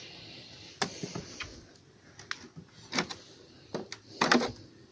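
Wooden comb frames knocking and scraping against a beehive box as they are lifted out and handled: a string of short knocks and clacks, the loudest cluster about four and a half seconds in.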